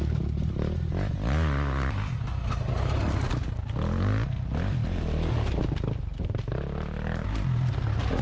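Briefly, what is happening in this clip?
Enduro motorcycles passing one after another, engines revving hard, their pitch rising and falling as the riders work the throttle.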